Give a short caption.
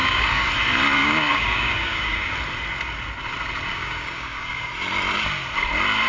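Yamaha dirt bike engine under way on a dirt trail, revving up and down again and again as the throttle is worked and gears change, with wind rushing over the helmet-mounted microphone.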